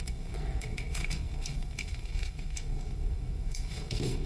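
Small irregular metallic clicks of an Allen key turning and seating the frame screws on a paintball marker's frame, with one louder knock near the end.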